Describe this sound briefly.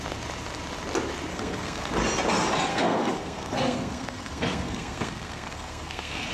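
Steady rain noise.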